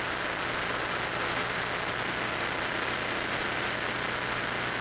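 Large crowd applauding steadily: a continuous, even wash of many hands clapping.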